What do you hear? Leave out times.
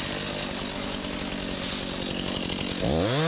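Stihl MS 251 two-stroke chainsaw cutting storm debris.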